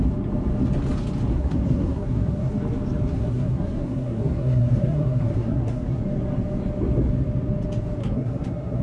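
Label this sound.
train horn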